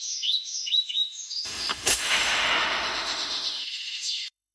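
Small birds chirping in quick repeated calls, then about two seconds in a single sharp gunshot with a long rolling echo that dies away over the next second and a half. The birdsong goes on after the shot and everything cuts off sharply near the end.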